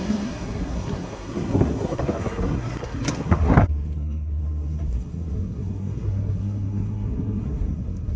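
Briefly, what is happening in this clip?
Wind and street noise while someone climbs into a pickup truck, with knocks and a click.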